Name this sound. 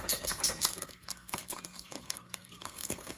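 card wrapper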